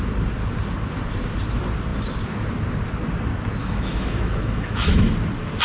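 Birds giving short, high chirps that drop in pitch, four of them spread over a few seconds, over a steady low street hum. About four and a half seconds in come two louder noisy sounds a second apart, the second a sharp hiss that fades.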